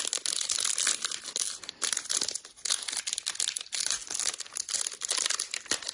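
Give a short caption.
Foil wrapper of a trading-card pack being torn and crumpled: a dense, uneven crinkling and crackling, with short pauses.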